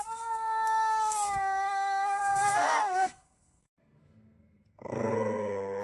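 A German Shepherd gives a long, high, steady whine that bends and breaks off after about three seconds. After a short pause, a bull terrier starts a low, wavering vocal sound, its 'talking' that seems to ask for translation.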